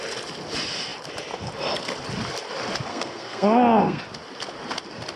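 Sea water washing and splashing over shoreline rocks, with scattered light clicks. About three and a half seconds in, a man's short wordless exclamation rises and falls in pitch and is the loudest sound.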